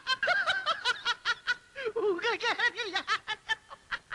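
A person laughing: a long run of rapid, high-pitched laughs, about six or seven a second, with a short pause about two seconds in.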